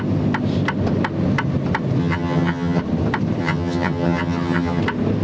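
A truck's turn-signal indicator ticking at an even rate, about three ticks a second, over the low, steady running of a Mercedes-Benz Actros tractor unit's engine, heard inside the cab.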